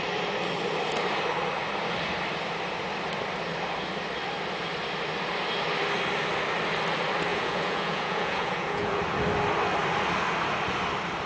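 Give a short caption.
Boeing 737-800's CFM56 jet engines running as the airliner taxis.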